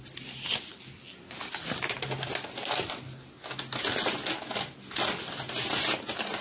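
Decorative craft papers rustling and crinkling as they are handled and shifted on a table, in short, irregular rustles.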